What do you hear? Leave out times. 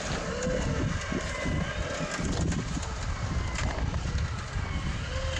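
Off-road vehicle driving slowly through deep wet snow and meltwater, heard from inside the cabin as steady engine and body rumble with uneven low thumps. A few short rising-and-falling whines come and go over it.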